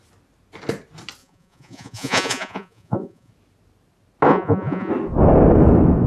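Sheets of paper being handled and leafed through, rustling in a few short bursts. Then comes a sharp hit, followed by a loud rush of noise that swells and slowly fades away.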